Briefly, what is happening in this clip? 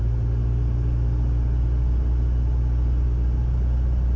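Cessna 172's piston engine and propeller droning steadily inside the cabin at reduced power, about 1500 rpm, for the descent to landing.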